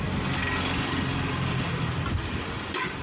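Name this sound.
vehicle engine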